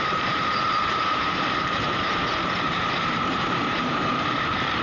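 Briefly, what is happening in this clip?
Wind rush and motorcycle engine noise from a camera riding on a moving motorcycle at road speed, with a steady high tone throughout.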